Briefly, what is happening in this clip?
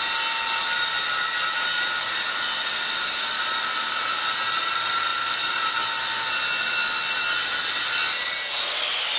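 A handheld circular saw cutting a sheet of Lexan polycarbonate: a loud steady whine and rasp of the blade through the plastic.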